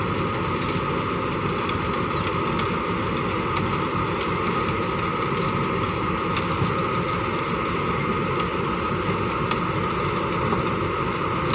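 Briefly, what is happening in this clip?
Kobelco hydraulic excavator's diesel engine running steadily as the arm and bucket work.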